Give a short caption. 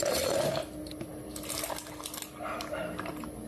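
Ice cubes clattering and clinking in plastic cups as iced milk drinks are poured and filled, heard as several separate clatters.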